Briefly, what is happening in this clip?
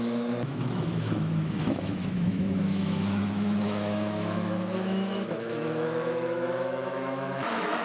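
Racing car engines at full throttle as cars come by on the track, the engine note climbing and falling as they accelerate through the gears, with the sound changing abruptly a few times from one car's pass to the next.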